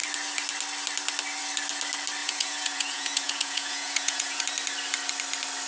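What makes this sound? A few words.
mallet and chisel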